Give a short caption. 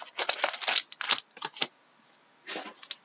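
Plastic wrapper of a trading-card pack being torn open and crumpled, heard as bursts of crackling rustle. Cards are handled and slid against one another in between.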